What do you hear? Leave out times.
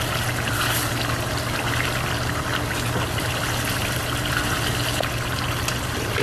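A pan of sausage and shrimp in sauce simmering on a gas stove over a steady low hum, with a few knocks of utensils on the pan.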